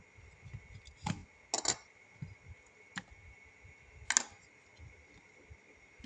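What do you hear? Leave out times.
Plastic Lego bricks clicking and clacking as a brick-built toy belt buckle is handled: a few scattered sharp clicks.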